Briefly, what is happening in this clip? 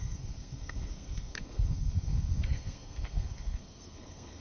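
Gusts of wind buffeting the camera microphone, loudest in two stretches, over a steady high buzz of insects from the mangroves. Three faint sharp ticks are heard along the way.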